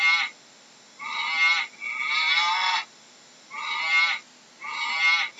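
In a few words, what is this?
animal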